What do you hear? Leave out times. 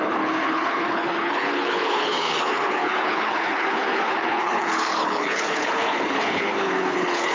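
A pack of Thunder Truck race trucks running laps on a short oval. Several engines overlap, each rising and falling in pitch as the trucks go around.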